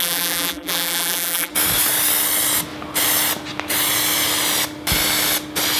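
Aerosol can of Plasti Dip rubberized coating spraying in short hissing bursts, about eight in a row with brief pauses, laying on a thick final coat.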